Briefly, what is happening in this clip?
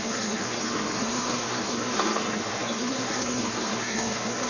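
Steady trickling and splashing of circulating water in a saltwater aquarium, with a faint low hum from its pump or filter.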